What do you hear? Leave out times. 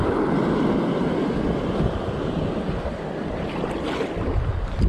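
Sea waves breaking and washing around a wader.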